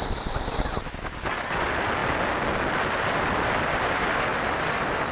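Angle grinder with a cutting disc spinning up with a rising whine, then from about a second in running steadily loud as it cuts off a bolt fitted into a motorcycle crankcase.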